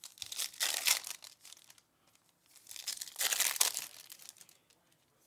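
Foil trading-card packs being crinkled and torn open by hand, in two bursts of about a second each, the louder one about three seconds in.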